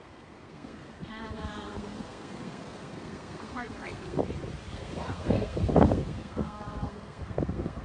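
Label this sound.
ocean waves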